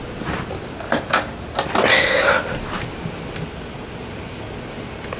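A few sharp clicks and a short rustle in the first half, then the faint steady whoosh of a Seville Classics tower fan's squirrel-cage blower running quietly.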